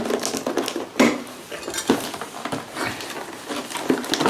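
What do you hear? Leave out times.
Hands handling and opening a paperboard product box.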